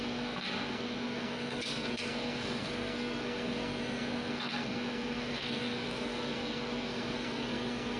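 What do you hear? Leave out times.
Bottle-filling machine line running with a steady mechanical hum, with short knocks and clacks now and then as empty plastic bottles are handled and set on the filler's platform.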